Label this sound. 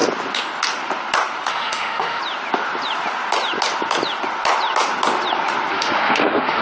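footsteps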